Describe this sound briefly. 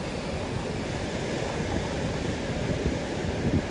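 Heavy surf breaking along the shore, a steady wash of waves, with wind gusting against the microphone.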